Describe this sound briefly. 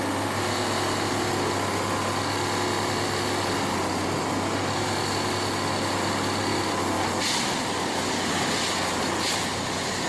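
Plasser & Theurer UNIMAT track tamping machine running with a steady, loud engine hum.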